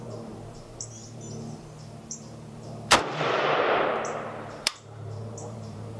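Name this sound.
rifle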